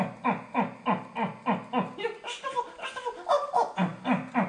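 A voice giving short rhythmic cries, about three a second, each dropping in pitch, with a brief change in the pattern around the middle.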